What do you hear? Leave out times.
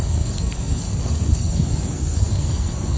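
Low wind rumble on the microphone, with insects calling steadily above it: a continuous high whine and a regularly repeating chirp.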